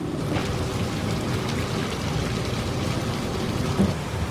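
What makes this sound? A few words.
water spray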